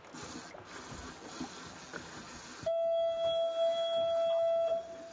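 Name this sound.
horn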